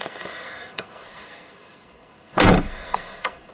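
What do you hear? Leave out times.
Interior door handle and lock of a Mitsubishi Outlander XL being worked. A string of clicks and clunks from the latch and lock mechanism.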